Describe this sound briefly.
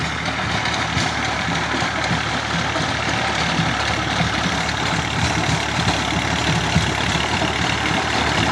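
Massey Ferguson 240 tractor's three-cylinder diesel engine running steadily under load, driving a rotavator whose blades churn through dry soil.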